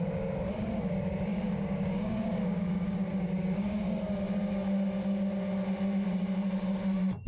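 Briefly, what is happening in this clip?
Four brushless motors (T-Motor F80 Pro 2500KV) of an FPV racing quadcopter spinning HQprop Ethix S3 propellers.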